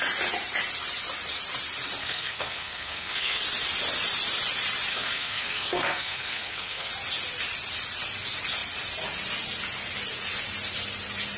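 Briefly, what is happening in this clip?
Pieces of pomfret fish sizzling as they fry in hot oil in a steel kadai, the hiss swelling loudly several times. A few sharp knocks of metal against the pan.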